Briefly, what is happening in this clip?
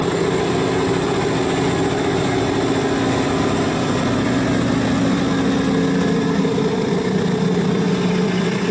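Rail-grinding train working along the track: its diesel engine running under a steady, loud hiss of the grinding stones on the rails.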